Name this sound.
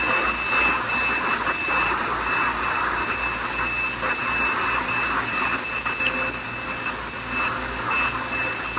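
radio static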